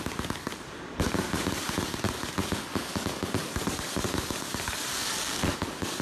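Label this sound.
firework cake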